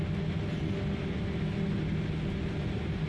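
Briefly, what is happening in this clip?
Heavy farm machinery heard from inside the cab: a steady, loud engine drone with a low hum.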